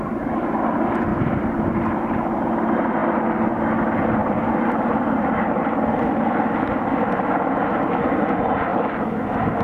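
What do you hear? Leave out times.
IAR 330 Puma military helicopter in flight.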